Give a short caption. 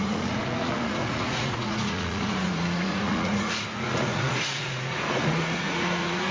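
Off-road 4x4's engine running under load, revving up and down several times.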